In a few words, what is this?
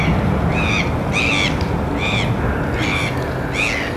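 crow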